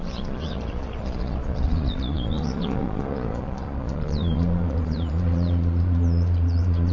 Poznan, balcony - sightseeing plane
engine rumble of a sightseeing plane making a circle over Sobieskiego housing district.
Poznan, Poland, 14 June 2015